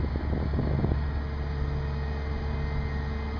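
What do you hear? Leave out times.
Diesel engine of a mobile crane running steadily under load while it hoists a heavy rooftop HVAC unit, a deep even drone.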